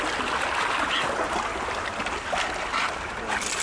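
Choppy water lapping and splashing against shoreline rocks as an Alaskan Malamute paddles and wades toward them, with a few brief splashes.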